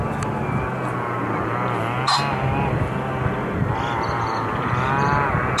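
Male common pheasant crowing: two short, loud, harsh calls, about three and a half seconds apart.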